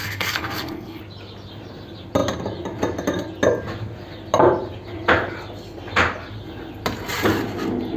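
Metal spatula scraping and knocking against a round metal tray as it lifts out cubes of set starch pudding, a sharp knock about once a second.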